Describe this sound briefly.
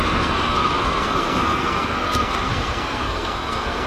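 Steady rush of wind and road noise while riding a motorcycle, with a faint steady whine running through it.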